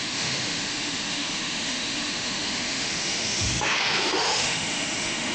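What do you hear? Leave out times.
Industrial stainless-steel bubble-type fruit washing machine running: a steady hiss of rushing water from its spray system and tank.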